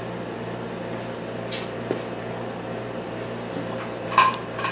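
A few sharp metallic clinks and taps from the rose engine lathe's metal parts being handled, the loudest about four seconds in with a short ring. Under them runs a steady low hum.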